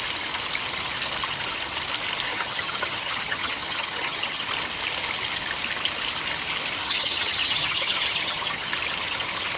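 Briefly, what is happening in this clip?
Small rock waterfalls of a garden koi pond spilling and trickling into the water, a steady splashing hiss.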